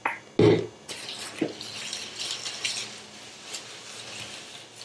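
A sharp knock about half a second in, then soft, wet rustling and squishing as rubber-gloved hands work hair product through damp hair.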